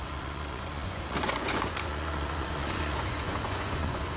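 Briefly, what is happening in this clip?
Motorcycle running steadily while being ridden along a road, heard from on board as a constant low rumble with road and wind noise.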